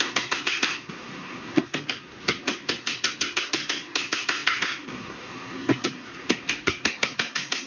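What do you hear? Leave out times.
Small hammer driving thin nails into a wooden box frame.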